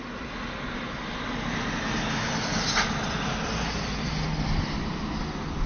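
Typhoon wind gusting through the trees, a rushing noise that swells to a loud, hissing peak about two to three seconds in and then eases, with a low steady hum underneath near the end.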